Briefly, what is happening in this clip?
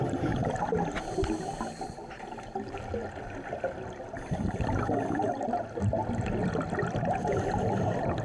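Scuba regulator breathing heard underwater.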